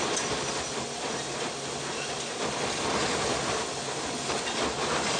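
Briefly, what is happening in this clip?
Strong wind blowing across the microphone: a steady rushing noise with a few brief gusts.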